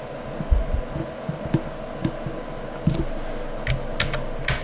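Scattered clicks of a computer mouse and keyboard as parts of a 3D model are selected and scaled, the sharpest click near the end, over a faint steady hum.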